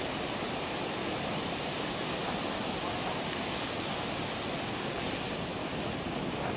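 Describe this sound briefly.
Ocean surf breaking and washing up the shore: a steady rush of noise.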